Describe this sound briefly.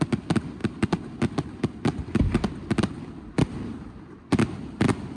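Fireworks display.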